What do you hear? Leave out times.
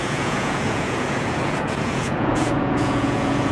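Compressed-air spray gun hissing as wood finish is sprayed.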